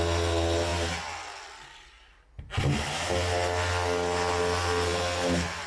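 Makita cordless drywall saw cutting into a plasterboard ceiling in two runs. It runs steadily and winds down about a second in. A knock follows near the middle. It then starts again, runs steadily and winds down near the end.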